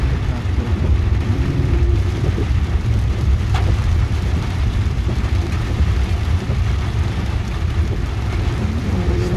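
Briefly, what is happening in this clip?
Steady low rumble of a car driving through heavy rain, heard from inside the cabin, with rain on the windshield and a wiper blade working.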